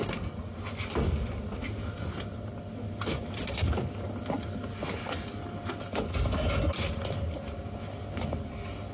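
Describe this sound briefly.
Two pet ferrets playing and tumbling: an uneven run of clicks, taps and patter from their claws and bodies on carpet, sisal scratching mats and plastic, with louder clusters here and there.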